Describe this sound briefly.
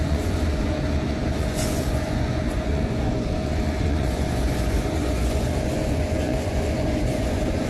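Steady low rumble with a constant droning hum, unchanging throughout.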